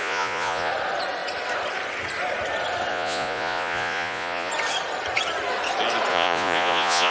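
Crowd noise filling a packed basketball arena, with a basketball dribbling on the hardwood court during live play.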